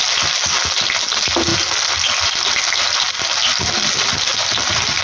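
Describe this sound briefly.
Sliced onions frying in hot mustard oil with cumin seeds in a kadai: a loud, steady sizzle that starts suddenly as the onions go into the oil.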